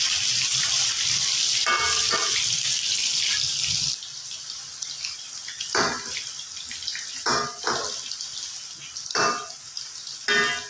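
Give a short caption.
Sticks of soy bean curd (tempe) deep-frying in hot oil in a metal wok, a loud steady sizzle. A metal spatula scrapes and clinks against the wok.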